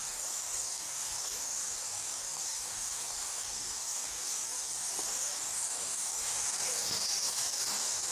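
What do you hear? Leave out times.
Steady high-pitched hiss with faint scattered clicks.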